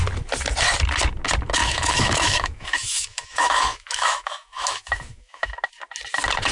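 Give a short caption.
Plastic twist-lock collar and threads of a Neewer NW-088 aluminium boom pole being unscrewed by hand, the ungreased cheap plastic threads grating in rapid scratchy clicks.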